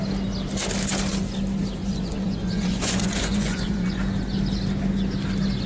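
Caged birds flapping their wings in two short flurries, about a second in and about three seconds in, over a steady low hum.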